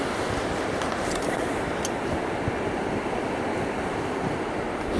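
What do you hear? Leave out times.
Shallow creek water running over rocks between ice and snow, a steady rushing noise.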